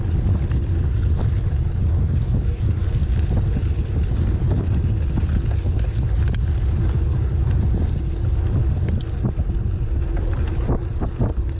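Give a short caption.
Wind buffeting the microphone of a camera riding along on a moving bicycle.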